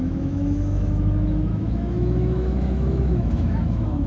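Bus engine running with a heavy low rumble, its pitch rising over a couple of seconds as it pulls away and then dropping back near the end, heard from inside the bus.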